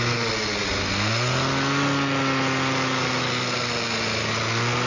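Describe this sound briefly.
Pole hedge trimmer running as it cuts through a shrub.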